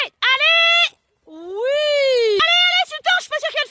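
A high-pitched voice shouting drawn-out calls of encouragement, with one long call rising and falling in pitch, then a quick run of short repeated calls near the end.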